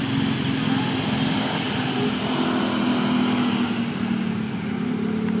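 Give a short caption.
A motor vehicle's engine humming steadily, its pitch drifting slightly.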